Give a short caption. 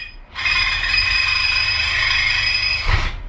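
Cordless drill boring holes through the steel RackEm helmet holder: a brief start.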